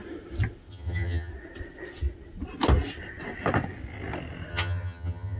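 A quiet room with a few faint footsteps and knocks. The two loudest come a little past two and a half and three and a half seconds in.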